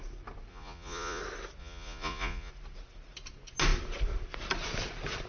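Screwdriver working the rear drum-brake adjuster, with faint scattered clicks and scraping. About three and a half seconds in there is a sharp knock, and then the brake drum is spun by hand, giving a steady rubbing hiss as the shoes are set to the slightest drag.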